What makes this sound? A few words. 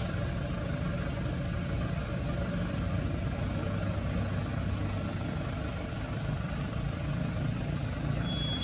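engine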